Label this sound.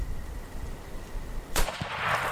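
rifle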